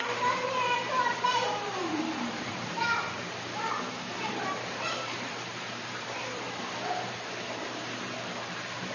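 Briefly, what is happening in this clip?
Children playing in a swimming pool.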